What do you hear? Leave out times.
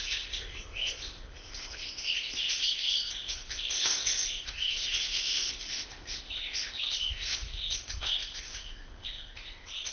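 A flock of budgerigars chattering, a dense mix of warbling and sharp chirps, with a low steady hum underneath.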